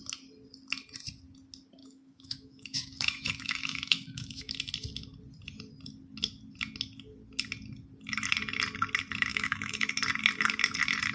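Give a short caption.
Espresso extracting from a Cafelat Robot manual lever machine's bottomless portafilter.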